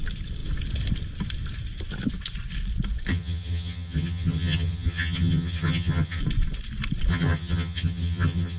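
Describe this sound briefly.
Water sloshing and rushing, with a steady low rumble.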